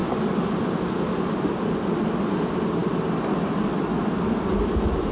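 Honeybees buzzing steadily over the frames of an open hive.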